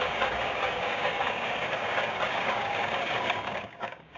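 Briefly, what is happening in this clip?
Bassett-Lowke 'Duke of York' clockwork tinplate locomotive and three carriages running on O gauge track.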